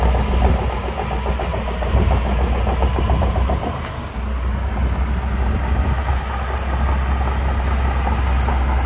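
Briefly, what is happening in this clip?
Heavy diesel construction machinery running at work.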